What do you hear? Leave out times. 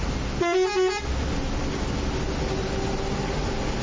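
A heavy vehicle's air horn sounds two blasts over the steady rumble of its engine in the cab.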